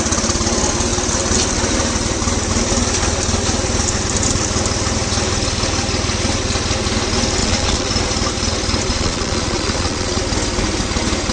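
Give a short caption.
New Holland tractor's diesel engine running steadily as the tractor is driven along.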